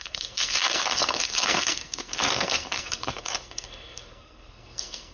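Foil Yu-Gi-Oh booster pack wrapper crinkling and being torn open by hand, a run of crackling rustles that stops about three and a half seconds in.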